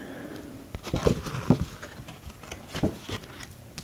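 A paper lottery scratch card being handled and laid down on a granite countertop: faint rustles and light taps, a cluster about a second in and another about three seconds in.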